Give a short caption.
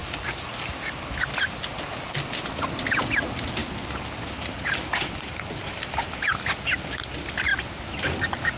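Hens pecking cottage cheese from a bowl: scattered sharp beak taps on the bowl, with soft clucks among them.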